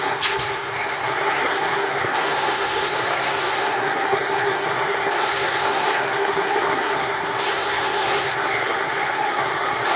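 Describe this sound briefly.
Small bench power saw running steadily.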